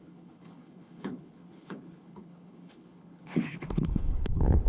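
Kitchen knife cutting a whole onion in half on a cutting board: a few faint clicks, then from about three and a half seconds in, loud knocking and handling noise with a deep rumble as the blade goes through and the halves come apart.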